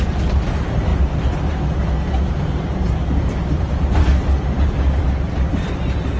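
City bus driving, heard from inside the cabin: a steady low engine and road rumble, with two brief faint clicks or rattles, one just after the start and one about four seconds in.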